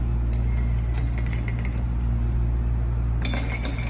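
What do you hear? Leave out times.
A long spoon stirring iced tea in tall glasses packed with ice cubes: ice and spoon clinking against the glass in three spells, the last the longest, over a steady low hum.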